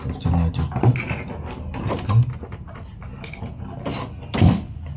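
Hands handling a cardboard box and a USB charging cable: irregular small clicks, taps and rustles of cardboard and plastic, with one sharp louder click about four and a half seconds in.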